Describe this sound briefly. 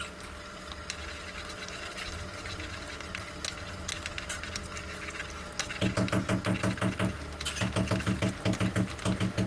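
Spoon stirring thick, finished broken-wheat halwa in a pan.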